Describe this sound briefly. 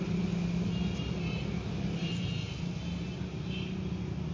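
Steady road traffic: passing motorbikes and other vehicles running along the road.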